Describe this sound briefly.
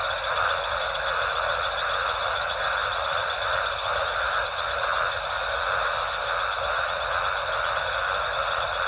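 A dense, steady night chorus of frogs: a continuous pulsing trill with no breaks, and a fainter steady high tone above it.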